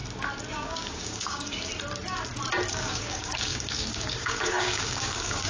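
An egg frying on an iron tawa, sizzling steadily, with a metal spoon scraping and clinking against the pan several times, more often toward the end.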